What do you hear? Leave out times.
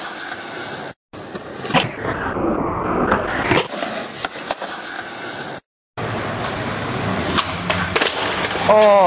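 Skateboard wheels rolling on concrete with sharp clacks of the board landing and popping, over several short clips.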